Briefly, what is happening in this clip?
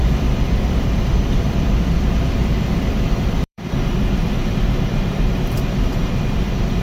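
Steady machinery drone with a hiss over it, deep and unchanging, drowning out the hand work on the bench.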